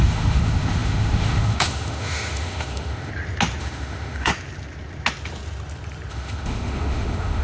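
Four sharp chops of a hatchet biting into a fallen tree's limb. The first comes about two seconds in, and the other three follow in quicker succession.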